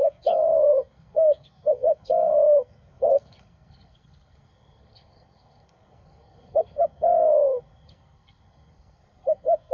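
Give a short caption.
Doves cooing over and over: low, hooting coos in runs of several.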